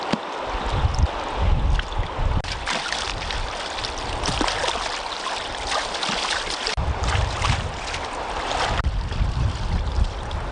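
A fast-flowing river rushing steadily, with splashing as animal lungs are swished and rinsed by hand in the water, busiest in the middle of the stretch.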